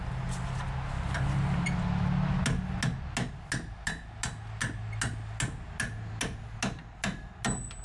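A low steady hum, then, from about two and a half seconds in, a steady run of about fourteen hammer blows on a steel punch, some two and a half a second, stopping shortly before the end. The punch is driving the 17 mm strut-to-knuckle bolts out of a 2003 Mazda Protege's rear strut.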